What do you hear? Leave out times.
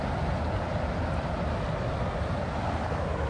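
Steady rushing water, an even, unbroken noise.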